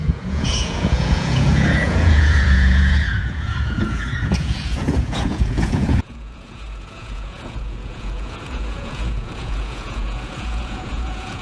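A pickup truck's engine revs hard while its rear tires spin and scrub across grass and dirt, with a squeal partway through. About five and a half seconds in it cuts off abruptly to steady rain and road noise inside a car, with a low, regular thumping.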